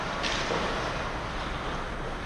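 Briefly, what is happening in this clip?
Ice hockey play: skate blades scraping on the ice under a steady rink noise.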